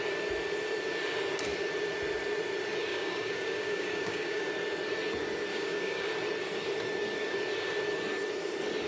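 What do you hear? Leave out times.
Canister vacuum cleaner running steadily with a hum and a high whine as its hose wand is worked over carpet.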